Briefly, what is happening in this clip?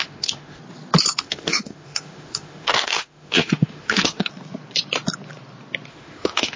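Pringles potato chips crunching and a crinkly plastic Pringles snack bag being handled, close to the microphone: a series of short, sharp, irregular crackles.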